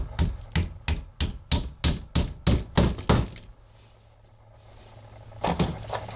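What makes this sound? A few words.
hammer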